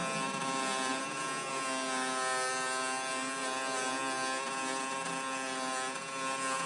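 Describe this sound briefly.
Electric power tool motor running with a steady buzzing hum, its pitch wavering slightly now and then as it is worked.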